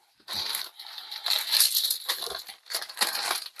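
Plastic mailer bag crinkling and rustling in irregular bursts as an item is packed into it.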